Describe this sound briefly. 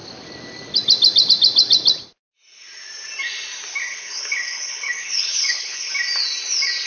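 Birds chirping and calling over and over, with a steady high insect drone beneath them.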